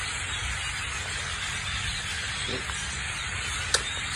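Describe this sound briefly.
Steady rushing hiss from a large flock of small birds flying through the trees, with no single call standing out.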